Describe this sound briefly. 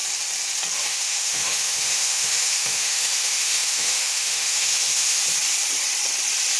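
Pork pieces sizzling in a hot cast-iron skillet.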